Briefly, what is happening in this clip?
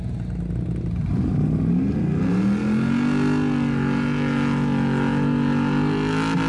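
GMC Jimmy's engine idling.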